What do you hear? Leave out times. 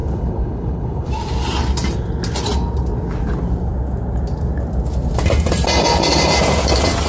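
Hot charcoal briquettes tipped from a chimney starter into a Weber Smokey Joe kettle grill, clattering and clinking against the steel bowl.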